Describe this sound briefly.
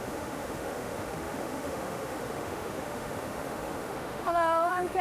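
Waterfall on a forest creek: a steady, full rush of falling water that hardly changes.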